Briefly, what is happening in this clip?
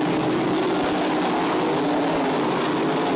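A pack of winged sprint cars racing on a dirt oval. Their V8 engines run loud and continuously, the pitch rising and falling as the drivers get on and off the throttle through the turns.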